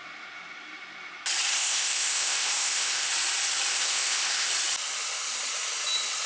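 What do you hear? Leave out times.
Tap water running into the plastic water basket of a countertop dishwasher.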